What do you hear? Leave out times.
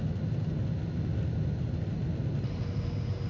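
Jet airliner cabin noise at a window seat: a steady hum with a faint whine.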